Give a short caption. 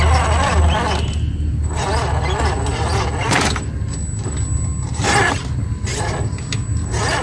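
Electric motor and gears of an RC4WD Toyota Hilux scale rock crawler whining at crawl speed as it works over rocks. Three sharp clicks break in.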